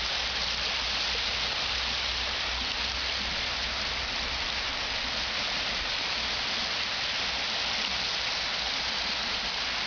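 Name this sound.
stream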